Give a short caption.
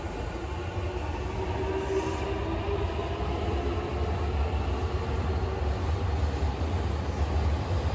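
Nankai electric commuter train departing along the platform: its motors whine rising in pitch as it accelerates, over a rumble of wheels on rails that grows louder as the cars pass.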